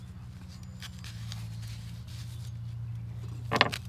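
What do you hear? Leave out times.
A cleaver blade cutting slits into a whole peeled onion held in the hand: a few short crisp cuts and clicks.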